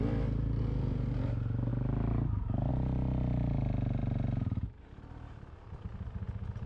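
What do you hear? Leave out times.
Dirt bike engine running and revving under load.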